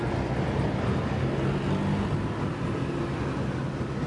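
Street traffic: vehicle engines running steadily close by, with a city bus driving past among them.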